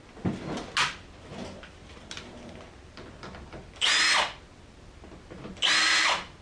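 A drill spins a Woody's stud sharpening tool onto steel snowmobile track studs in two short bursts of about half a second each, with a steady motor whine, grinding a new point on each stud. A knock and a sharp click come about half a second in.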